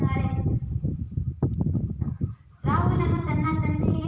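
A girl's voice amplified through a microphone, giving way about a second in to roughly two seconds of irregular low knocks, then a short lull before the voice comes back strongly.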